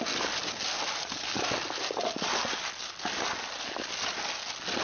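A thin plastic glove crinkling and wet shredded cabbage and cucumber rustling as a salad is tossed by hand and wooden spoon in a stainless steel bowl, with many small irregular clicks.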